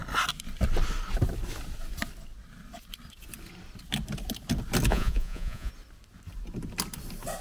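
Irregular knocks, clicks and rustles as someone settles into a car's driver seat and fits the key into the ignition, louder in the first few seconds and quieter after; the engine is not yet running.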